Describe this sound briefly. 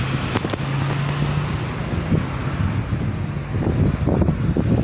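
45-inch five-blade ceiling fan running at speed, wobbling: a steady rush of air from the blades over a low motor hum, with a few faint ticks.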